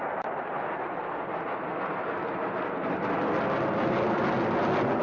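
Jet engines of a four-ship formation of fighter jets flying past: a loud, steady rush of jet noise that grows a little louder over the last couple of seconds.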